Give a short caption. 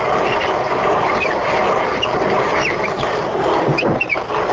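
Grain mill grinding a handful of dried sprouts (mung beans, wheat and alfalfa) into meal: a steady grinding noise with scattered small cracks and ticks.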